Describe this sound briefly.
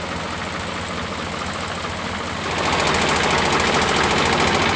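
Tractor diesel engine running steadily under a rush of liquid manure gushing from the rear outlet of a slurry tanker onto grass.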